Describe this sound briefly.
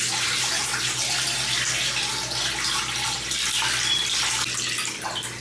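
Tap water poured from a plastic pitcher, splashing into a half-drained aquarium as the tank is refilled after a water change, with a low steady hum underneath.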